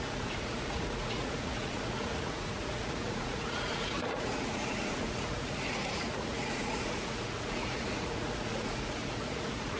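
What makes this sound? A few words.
bolt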